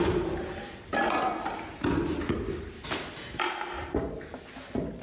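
Metal utensils clanking and knocking irregularly, about a dozen strikes, some ringing briefly, as cookware is handled.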